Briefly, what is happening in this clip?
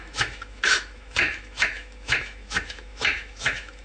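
Knife slicing long green sweet peppers on a wooden cutting board.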